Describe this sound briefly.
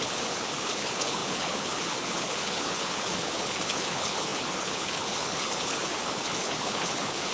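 Steady rain pattering on a truck cab's windshield, heard from inside the moving cab as an even hiss with fine drop speckle.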